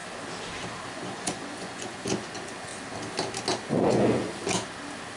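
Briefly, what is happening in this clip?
Small sharp metallic clicks, irregular and spaced out, from a pick turning the discs of a cheap disc-detainer padlock.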